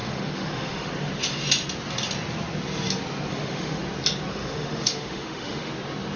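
Light clicks and taps, about eight of them at irregular spacing, as wrapped carbon fishing rods are handled, over a steady low background hum.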